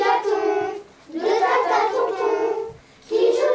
Irai, France - Ecole d'Irai
Les enfants chantent à l'école d'Irai, Zoom H6